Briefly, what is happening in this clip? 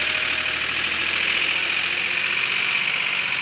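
Massey Ferguson 260 tractor's diesel engine running hard while the tractor rides on its rear wheels.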